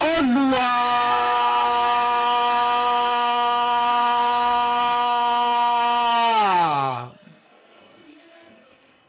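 A football commentator's long, loud goal shout on one held note. It rises at the start, holds for about six seconds, then falls away sharply and stops.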